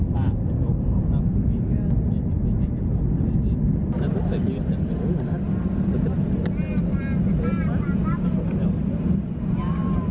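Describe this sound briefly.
Jet airliner cabin noise during the landing rollout: a loud, steady low rumble of engines and wheels on the runway, with the wing spoilers raised.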